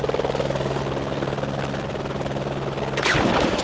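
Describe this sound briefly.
Helicopter hovering with steady rotor and turbine noise.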